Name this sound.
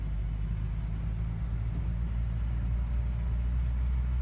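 vehicle engine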